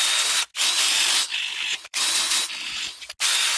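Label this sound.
power drill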